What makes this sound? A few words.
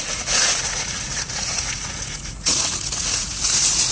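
aluminium foil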